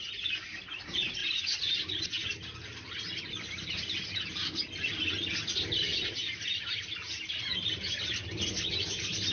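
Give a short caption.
A flock of caged budgerigars chattering and chirping continuously, many birds calling over one another in a dense warble.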